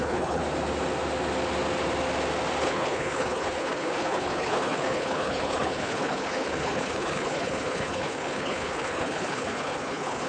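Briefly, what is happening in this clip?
Side-mount pull-behind blueberry harvester working along a row while a compact tractor tows it. The engine and the harvesting machinery run together as a steady mechanical din.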